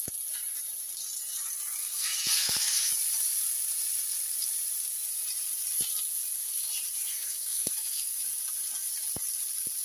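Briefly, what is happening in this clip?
Mackerel fillets sizzling steadily in a hot pan.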